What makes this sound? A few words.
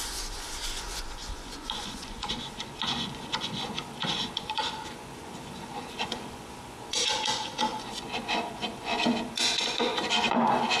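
cloth rubbing wood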